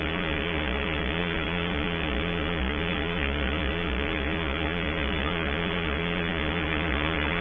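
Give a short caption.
Steady electrical mains hum with faint hiss on a nest camera's audio feed.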